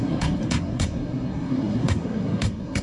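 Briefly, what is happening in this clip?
Hammer tapping on a small tack-welded steel box.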